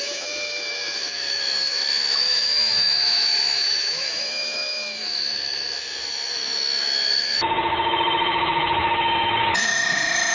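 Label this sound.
RC helicopter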